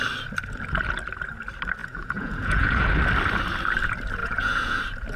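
Underwater sound through a camera housing: a scuba diver's exhaled regulator bubbles rush and gurgle in two bursts, the second about two seconds after the first, over a steady whine.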